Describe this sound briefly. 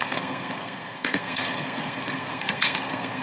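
Typing on a computer keyboard: faint, irregular key clicks in short runs.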